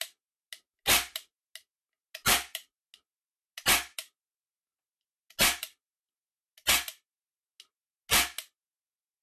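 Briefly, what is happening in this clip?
Early-1980s Wicke Buddy toy cap revolver firing 12-shot plastic ring caps.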